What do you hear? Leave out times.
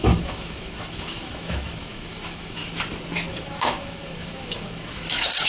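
Kitchen utensils clinking and knocking against a stainless steel plate in scattered single strikes.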